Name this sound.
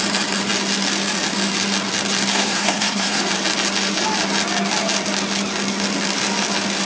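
welder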